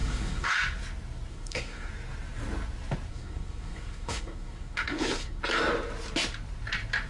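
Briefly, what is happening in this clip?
Sporadic small clicks, knocks and rustles from a person handling small objects and moving about a kitchen.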